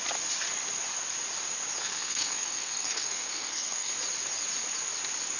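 Outdoor rural ambience: a steady high-pitched hum with a run of faint, quick bird chirps in the middle, and a single small click about two seconds in.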